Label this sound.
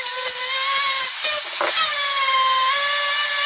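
power tools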